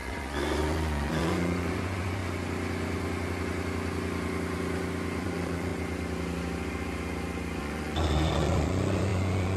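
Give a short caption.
Big Bud 525/50 four-wheel-drive tractor's big diesel engine running steadily while pulling an 18-bottom moldboard plow, a deep even drone.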